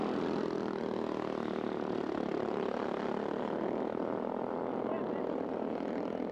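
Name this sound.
go-kart engine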